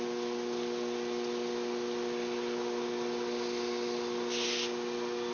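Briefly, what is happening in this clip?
Electric potter's wheel spinning with a steady motor hum.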